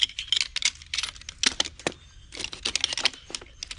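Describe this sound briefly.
Metal tube legs of a Shine Trip folding camp stool clicking and clattering against each other as the stool is folded up, with rustling of its fabric seat in patches.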